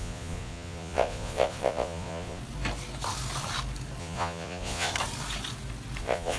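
Wooden spatula stirring and mashing boiled tapioca mixed with grated coconut in an aluminium pot, with several sharp knocks of the spatula against the pot over a steady low hiss. This is the coconut being mixed into the mashed cassava for kappa puzhukku.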